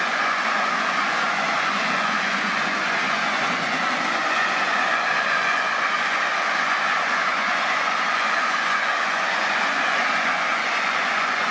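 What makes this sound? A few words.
freight train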